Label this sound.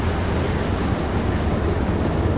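car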